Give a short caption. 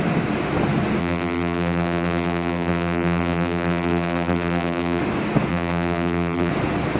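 Steady drone of a ship's engines and machinery under way at sea: several steady low hums over an even noise.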